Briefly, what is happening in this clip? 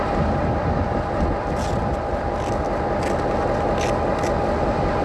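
Taiwan Railways R100-class diesel-electric locomotive idling while standing, a steady low engine rumble with a constant whine held on one pitch.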